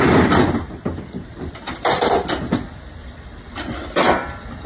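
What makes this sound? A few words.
hurricane shutter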